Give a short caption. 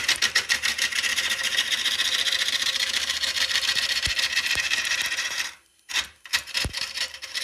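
Turning tool cutting wood spinning on a wood lathe.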